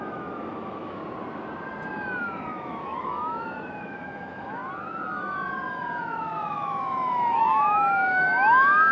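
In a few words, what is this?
siren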